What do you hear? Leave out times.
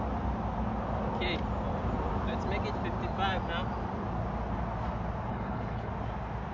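Outdoor ambience: a steady low rumble of distant road traffic, with faint short high chirps now and then.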